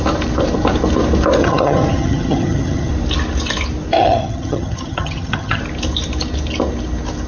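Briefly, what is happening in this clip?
A wooden spoon stirs a wet flour-and-cornstarch batter in a stainless steel bowl, with soft squelching and scattered knocks and scrapes of the spoon against the metal.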